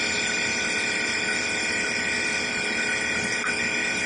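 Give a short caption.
Steady background hiss with a few short, sharp clicks as a plastic bumper cover is worked with a screwdriver.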